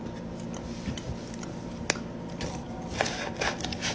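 Plastic jerky bag crinkling as it is handled, in a dense run of crackles from about two and a half seconds in, after a few faint scattered clicks.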